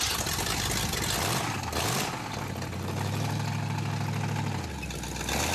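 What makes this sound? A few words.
truck engine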